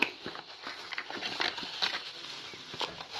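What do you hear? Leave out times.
Cardboard box being opened and handled close to the microphone: scattered rustling, scraping and tapping.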